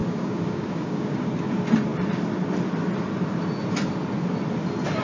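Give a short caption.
Steady low rumble of a car idling, heard inside the cabin, with a few faint clicks.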